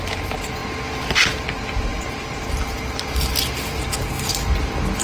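A plastic fork scraping and stabbing through a kale salad in its bowl, loudest once about one and a half seconds in, then close-up chewing of the crunchy salad with small wet clicks and crackles.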